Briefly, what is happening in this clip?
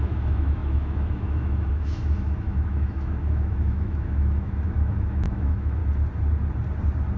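Steady low rumble of a moving car heard from inside the cabin: road and wind noise, with a few faint ticks.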